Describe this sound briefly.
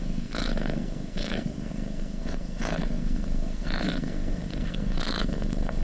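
Domestic cat purring steadily.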